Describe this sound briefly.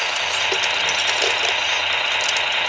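Radio-controlled scale construction machines at work: a steady, fast mechanical rattle and hum from their engine-sound modules and electric drives, with thin high motor whines coming and going.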